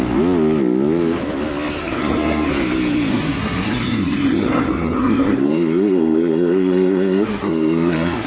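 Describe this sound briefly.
Motocross bike engine heard close from the onboard camera during a race lap, its pitch climbing and dropping over and over as the rider opens and closes the throttle and shifts gear.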